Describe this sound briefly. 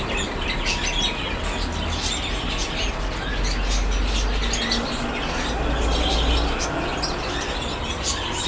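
Caged pet birds, small parrots among them, chirping and tweeting: many short, overlapping calls throughout.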